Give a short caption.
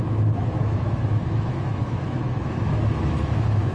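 Cummins ISL9 diesel engine of a 2011 NABI 40-SFW transit bus heard from on board, droning steadily under way.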